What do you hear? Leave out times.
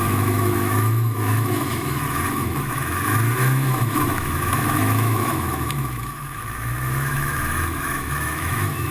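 Off-road 4x4's engine running under load and revving up and down as it drives through deep, muddy floodwater, with water sloshing against the vehicle.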